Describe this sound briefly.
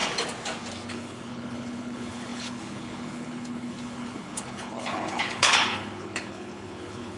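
Vintage Otis traction elevator running.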